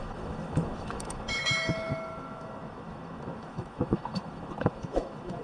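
Wet squelches and slaps of a whole raw chicken being turned and pressed in marinade in a glass bowl. About one and a half seconds in, the glass bowl is knocked and rings once, fading over about a second.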